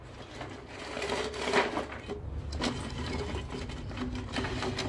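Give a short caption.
Wooden sticks, metal rods and a plastic pipe knocking, rattling and scraping in a plastic crate, in several bursts of clatter with quiet gaps between.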